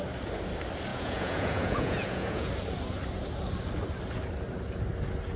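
Small ocean waves breaking and washing up the shore in a steady rush, with wind buffeting the microphone. The surf swells about two seconds in.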